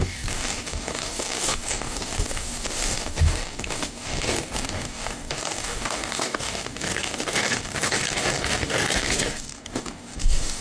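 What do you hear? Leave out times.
Plastic shrink-wrap and packaging crinkling and tearing as a sealed cardboard box is unwrapped and opened, with sharp snaps and clicks throughout.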